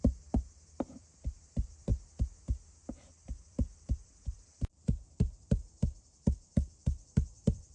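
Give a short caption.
Knife chopping on a wooden cutting board.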